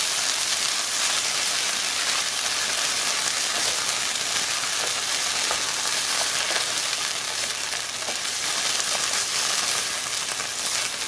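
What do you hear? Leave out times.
Chili sauce sizzling in a hot frying pan of fried soy crumbles, stirred and scraped through with a wooden spoon.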